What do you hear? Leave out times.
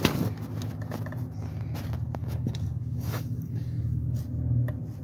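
Hands working the plastic fuel-injector return line fitting back onto the injector over its new O-rings: light rubbing and handling noise with a few small clicks.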